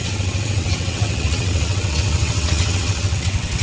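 An engine idling with a steady low hum; its note changes slightly near the end.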